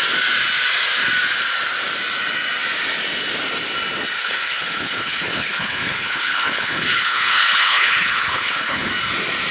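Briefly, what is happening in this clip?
Jet Provost's Viper turbojet whining steadily at idle.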